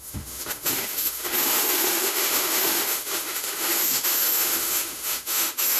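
Styrofoam packing block rubbing and scraping against a cardboard box as it is worked out by hand, with a string of short crackles; the sharpest comes about four seconds in.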